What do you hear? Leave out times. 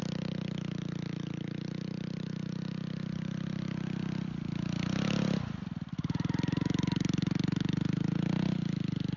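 Small engine of a stand-up tracked snow machine (a DTV Shredder) running under load, its pitch rising and falling as the throttle is worked, with a few brief dips where the throttle is let off.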